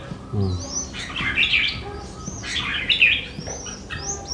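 Caged red-whiskered bulbuls singing: several short, bright whistled phrases with quick slides up and down, coming in bursts with short gaps between.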